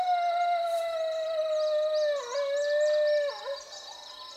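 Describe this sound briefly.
Coyote howling.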